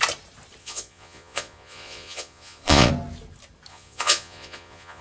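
A single loud thunk about three seconds in, with a short ringing tail, among faint clicks and a couple of smaller knocks.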